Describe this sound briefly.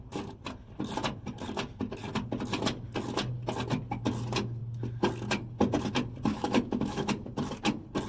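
Socket ratchet clicking in quick runs of sharp clicks as it is swung back and forth, driving a door striker bolt home with an Allen-head bit.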